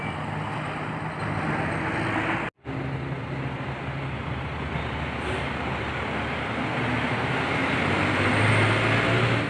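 Buses passing: a coach's engine running and its road noise as it pulls away, a sudden break about two and a half seconds in, then a city bus driving past close by, its engine and tyre noise growing to the loudest point near the end before dropping off.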